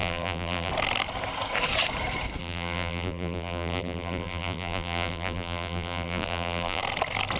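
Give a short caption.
Mountain bike descending a dirt and gravel trail: tyres crunching over loose stones, the bike rattling over bumps with many small knocks, and wind rushing over the action-camera microphone.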